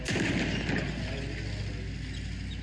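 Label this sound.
tank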